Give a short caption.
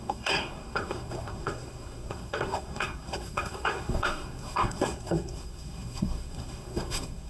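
Light clicks, taps and rubbing as a hand spins a new spin-on oil filter onto its threaded mount, tightening it hand tight.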